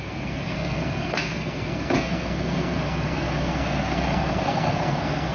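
Diesel railcar train pulling slowly out of the station, a steady low engine drone from under the passing carriages, with two short sharp metallic clanks about one and one and a half seconds in.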